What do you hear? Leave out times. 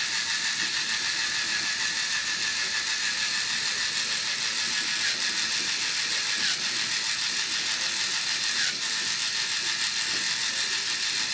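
K'NEX roller coaster's motorized chain lift running, a steady fast ratcheting clatter of plastic chain and gears.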